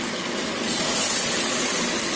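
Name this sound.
deep frying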